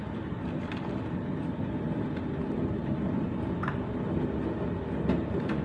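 Steady rushing of a gas stove burner under a steel pot of soup being stirred, with a few light clicks of the ladle against the pot.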